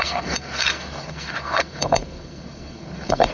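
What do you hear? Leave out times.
Cardboard packaging and wired earbuds being handled: irregular rustling, scraping and light clicks as the earbuds and their cable are pressed into a card tray.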